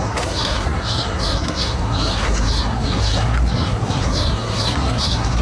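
Footsteps crunching on a gravel path at a steady walking pace, about three steps a second, over a low steady rumble.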